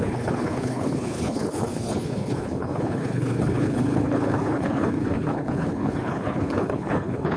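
Yamaha FZ 250 single-cylinder motorcycle engine running steadily while cruising, with wind buffeting the helmet or body-mounted microphone.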